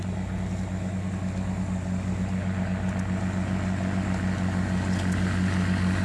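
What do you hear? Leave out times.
Drive motors of a powered wheelchair running with a steady low hum.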